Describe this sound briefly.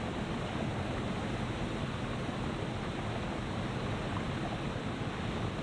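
Waterfall in flood: a steady, unbroken rush of floodwater pouring over the falls.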